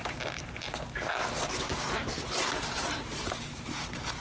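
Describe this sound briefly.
Vinyl connector strap being dragged through a slit in a quilted vinyl bag panel, making several short, sliding scrapes.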